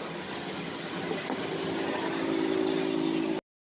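Steady hum of a vehicle engine running, with faint steady tones that grow stronger in the second half and a single sharp click about one and a half seconds in; the sound cuts off abruptly near the end.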